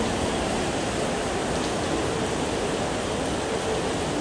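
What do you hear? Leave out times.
Heavy rain pouring down in a steady, even rush, heard from under a covered walkway with glass side panels.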